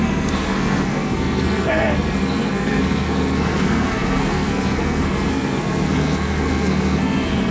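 Steady low machine hum of room equipment, unchanging throughout, with a brief voice sound about one and a half seconds in.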